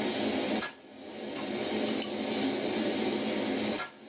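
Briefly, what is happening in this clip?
Hand hammer striking red-hot steel bar stock on an anvil, a series of forging blows drawing out tong reins, with a steady rushing noise underneath.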